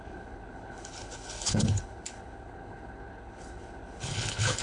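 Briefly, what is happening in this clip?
Dry onion skins crackling and rustling as they are peeled off by hand, in several short bursts with pauses between.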